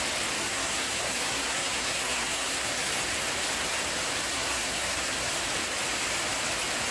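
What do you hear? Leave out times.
Loud, steady rain falling in a heavy downpour: an even hiss of drops that does not let up.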